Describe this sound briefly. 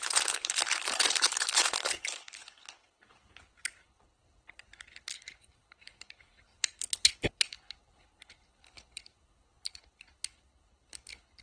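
Thin clear plastic wrapper crinkling and rustling in the hands as a die-cast toy car is unwrapped from it, in several spells with quieter gaps between.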